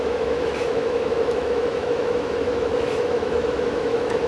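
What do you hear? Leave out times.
Steady room tone: a constant hum with an even hiss, and a few faint soft ticks.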